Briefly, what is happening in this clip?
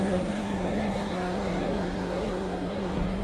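Boat engine running at a steady pitch, an unchanging hum over a rushing noise of water and wind.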